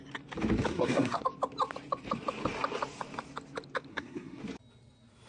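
A cat chattering at prey it can see through a window: a rapid run of short clicking chirps, about six a second, that cuts off suddenly about four and a half seconds in.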